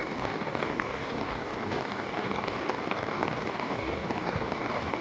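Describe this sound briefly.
Steady rain falling, an even hiss of drops with many small close taps.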